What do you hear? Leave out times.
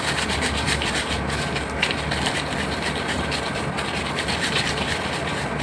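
Gloved hands scooping and rolling raw pork-and-beef mince into meatballs: quiet, scratchy rubbing of disposable gloves against the meat and each other, in many short strokes, over a faint low hum.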